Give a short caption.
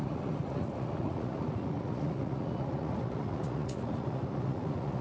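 Steady cabin noise of a Boeing 777-300ER in flight, heard from a window seat: a constant low roar of airflow and engines.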